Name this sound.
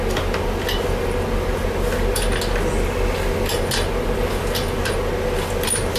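hand tool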